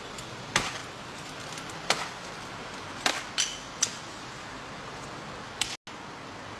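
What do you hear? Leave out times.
Repeated blows struck against a Mercedes-Benz S63 sedan's door panels and already shattered windows: about a dozen sharp knocks at irregular intervals.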